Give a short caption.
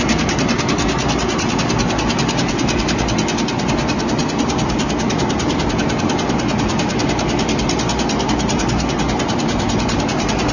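Chocolate enrobing machine running: its wire-mesh conveyor and drive make a steady, rapid, even mechanical ticking.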